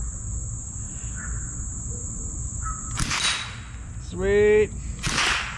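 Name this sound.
rifle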